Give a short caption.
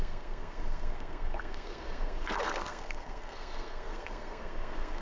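Shallow mountain river flowing and lapping around hands held in the water, with a few splashes as a taimen is held in the current to be revived before release.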